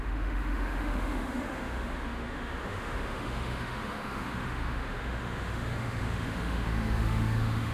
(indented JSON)
{
  "title": "haan, bahnhofstrasse, verkehr, nachmittags",
  "description": "nachmittäglicher strassenverkehr auf der bahnhofstrasse\nproject: social ambiences/ listen to the people - in & outdoor nearfield recordings",
  "latitude": "51.19",
  "longitude": "7.00",
  "altitude": "147",
  "timezone": "GMT+1"
}